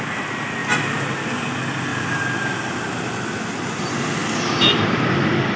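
Diesel engine of an Iveco Euromidi CC150 bus running as it approaches along the street among other traffic, a steady low rumble that grows louder toward the end. Two brief sharp sounds stand out, about a second in and near the end.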